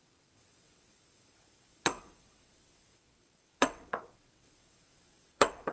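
Hammer blows on steel set into a log being split: six sharp metallic clinks with a short ring. There is a single blow, then a pair, then a quick run of three near the end.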